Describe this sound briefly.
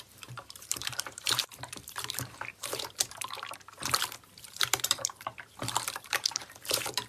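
Hands pressing and squeezing clear, glossy slime in a glass bowl: a dense run of clicks and squishes.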